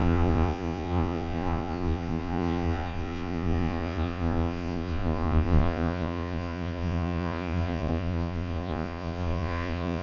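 Steady turbine whine from a parked jet airliner, over a gusty rumble of wind on the microphone.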